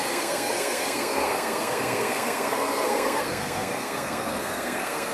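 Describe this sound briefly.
Small corded handheld vacuum run over fabric drapes, its fan motor running steadily with a continuous rush of air.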